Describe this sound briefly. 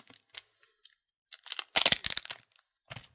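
Foil wrapper of a Tim Hortons Upper Deck hockey card pack crinkling and being torn open by hand.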